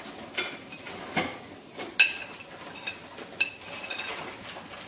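A kitchen knife scraping and tapping on a plate as food is pushed off it, with about half a dozen sharp clinks of the blade against the plate, the loudest about two seconds in.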